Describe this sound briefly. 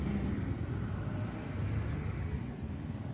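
Street traffic noise: cars and motorcycles running and passing steadily, with a few short horn beeps.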